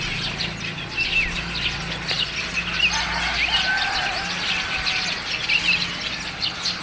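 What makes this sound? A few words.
rooster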